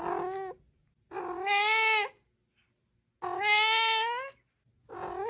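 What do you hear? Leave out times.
A cat meowing over and over: about six drawn-out meows with short pauses between them, the last one the longest.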